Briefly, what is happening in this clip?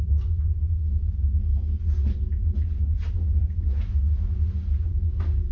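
Steady low rumble inside an aerial cable car cabin as it runs along its cables.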